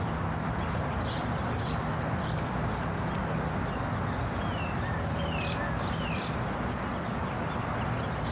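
Small birds peeping and chirping, with short high calls scattered throughout and a few falling calls about halfway through, over a steady low outdoor rumble.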